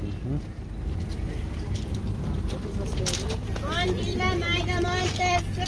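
People talking over a steady low rumble; the voices become clearer from about three and a half seconds in.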